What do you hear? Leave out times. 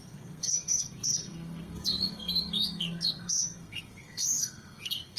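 Male kolibri ninja (Van Hasselt's sunbird) singing without pause in a fast run of short, high chirps and trills, with mimicked phrases of other songbirds worked in.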